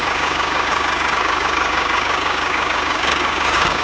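Tractor engine running steadily at a constant speed, with a fast, even chug underneath.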